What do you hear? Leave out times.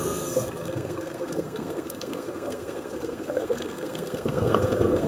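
A scuba diver's regulator breathing underwater: about five slow breath cycles, each a swelling rush of exhaled bubbles with a short high hiss from the regulator.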